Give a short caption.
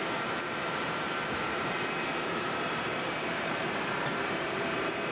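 Steady whirring hum of machinery running under power, with several fixed whining tones over it and no change in pitch or level throughout.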